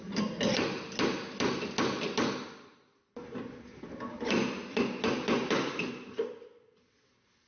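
Slide hammer's sliding weight repeatedly slamming against its end stop while its tip grips studs welded into a dented steel body panel, pulling the dent out. Sharp metallic knocks about two to three a second, in two runs with a short break about two and a half seconds in.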